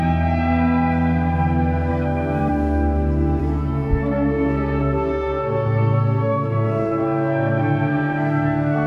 Bonn, Münster / Cathedral, Letzter Soundcheck vor Hochzeit / Last Soundcheck before wedding